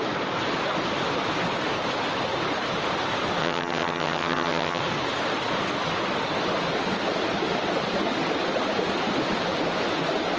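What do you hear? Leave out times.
Forest stream running: a steady, unbroken rush of flowing water.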